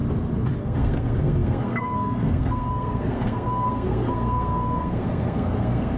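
Steady rumble and hum of a Tren Urbano train car standing at a station, with four beeps of the door-closing warning alarm, the last one held longer.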